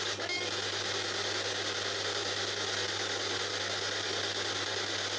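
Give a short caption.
Ghost box (spirit box) sweeping through radio frequencies: steady loud static hiss over a low hum.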